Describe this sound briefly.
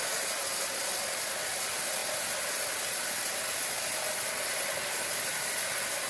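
Sawmill machinery running with a steady, even hissing noise, broken by two very brief dropouts.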